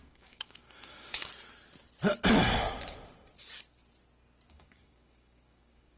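Small clicks and knocks of a person handling things at a table, with one loud thump a little over one and a half seconds in that fades away over about a second.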